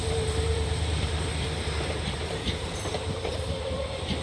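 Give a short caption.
WDP-4D diesel locomotive pulling a train away from a station and passing close by.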